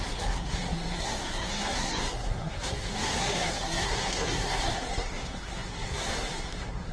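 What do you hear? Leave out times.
Heavy thunderstorm rain and gusting wind battering a moving car, heard from inside the cabin along with the car's road noise, loud and steady with surges.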